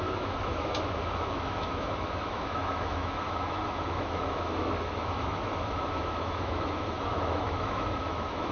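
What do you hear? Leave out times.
Karlsruhe tram running along its track, heard from inside the front of the car.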